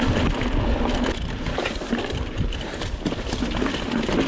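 Mountain bike rolling over a stony dirt trail: tyres crunching on loose rock and the bike rattling, with irregular knocks and a low rumble of wind on the microphone.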